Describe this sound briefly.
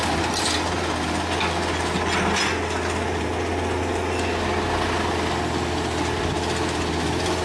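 Komatsu PC45MR mini excavator's diesel engine running steadily as it digs and swings soil, with occasional short clanks and knocks from the bucket and arm working in the dirt.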